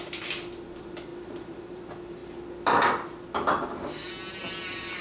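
Scraping and rubbing of a hand-held frother working cake batter in a plastic mixing bowl, with two short, louder sounds about two and a half and three and a half seconds in.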